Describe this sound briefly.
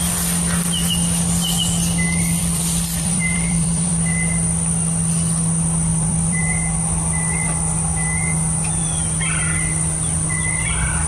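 Outdoor garden ambience: birds chirping in short repeated calls over a steady high-pitched insect drone.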